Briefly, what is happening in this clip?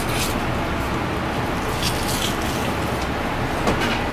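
A steady low rumbling background noise, with a few short clicks and scrapes of a steel knife against a plastic cutting board as a fish fillet is skinned.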